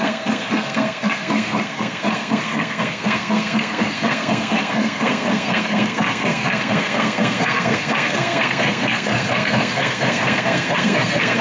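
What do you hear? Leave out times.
Narrow-gauge Denver & Rio Grande Western No. 464, a 2-8-2 steam locomotive, chuffing in a fast, even rhythm of exhaust beats with a hiss of steam as it approaches, growing steadily louder.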